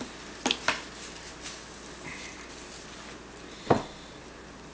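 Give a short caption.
Metal fork clicking and scraping against a plastic plate as it cuts through a chili-topped hot dog.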